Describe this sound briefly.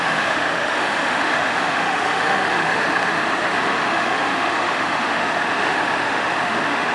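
Diesel engine of a New Holland LB75B loader backhoe running steadily while the loader, backhoe and stabilizers are worked, with a few short knocks.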